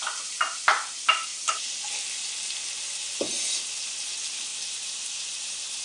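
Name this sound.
chopping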